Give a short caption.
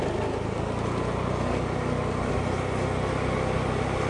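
Honda Dio scooter's single-cylinder engine running under way, its pitch rising and falling with speed, with wind on the microphone.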